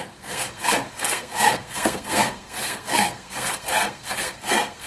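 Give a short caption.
Handsaw cutting through wood in quick, even back-and-forth strokes.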